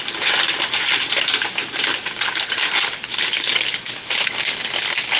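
Plastic bait packaging crinkling and crackling as it is handled, with quick irregular clicks.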